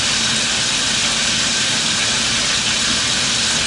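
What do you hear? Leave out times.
Battered chicken wings frying in a deep fryer: a steady, even sizzle of hot oil.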